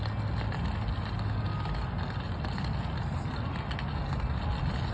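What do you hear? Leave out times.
Steady low rumble of wind buffeting the microphone outdoors, with a few faint ticks of a white cane on stone paving.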